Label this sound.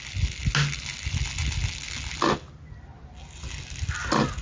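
electric motor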